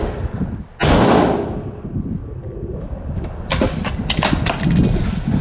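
Two rifle shots, one right at the start and one about half a second in, each fading over about half a second. Then a quick run of sharp metallic clicks between about 3.5 and 4.5 seconds in, and a few more near the end, as the .223 Black Creek Labs Bison MRX's action is worked by hand.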